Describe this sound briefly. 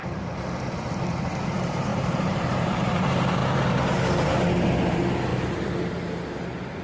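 Highway traffic: vehicles, trucks among them, passing one after another, each swelling and fading in a wash of engine and tyre noise.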